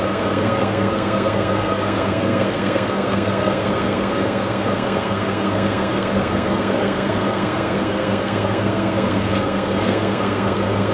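A steady machine hum at a constant level, with a thin high tone held throughout.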